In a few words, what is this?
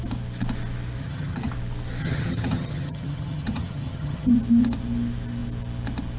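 computer mouse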